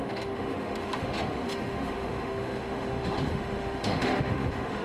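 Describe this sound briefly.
Railway maintenance motor car's engine idling with a steady hum, with a few scattered knocks and clanks from the work.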